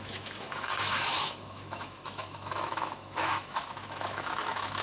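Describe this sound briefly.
Scissors cutting through a paper pattern piece: an irregular series of short snips.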